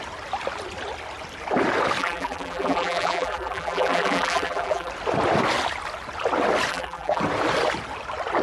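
Footsteps wading across a shallow stream ford, a splash of water with each step about once a second, over the steady sound of the running stream.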